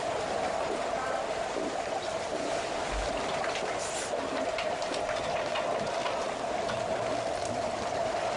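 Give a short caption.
Steady underwater rushing hiss of a swimming pool, with scattered small clicks and crackles from bubbles and players' movement in the water.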